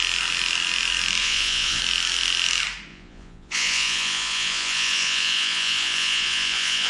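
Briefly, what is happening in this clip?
Electric dog grooming clipper running with a steady high buzz as it shaves through a matted coat.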